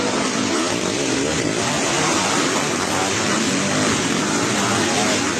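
A pack of sidecarcross racing outfits revving hard as they pass close by, several engines at once with pitches rising and falling over one another. Loud throughout.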